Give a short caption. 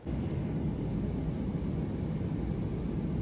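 Steady cabin noise of an airliner in flight, a loud even rumble of jet engines and rushing air.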